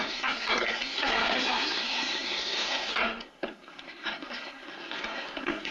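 Hurried clattering and knocking of wooden office furniture and fittings being moved about, with one sharp loud knock about three seconds in, then only faint scattered clicks.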